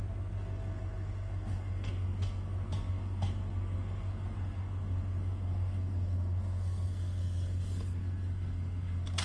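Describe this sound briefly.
Chevrolet Silverado pickup engine idling steadily, heard from inside the cab.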